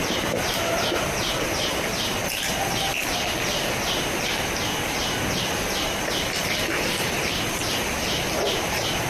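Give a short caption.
Background birdsong.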